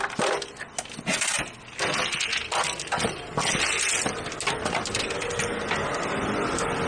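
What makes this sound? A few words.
kitchen tools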